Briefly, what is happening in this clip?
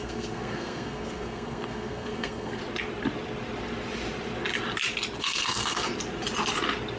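A person eating close to the microphone.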